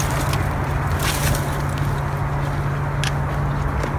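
A few faint footsteps and rustles of brush on dry ground while walking, over a steady low hum.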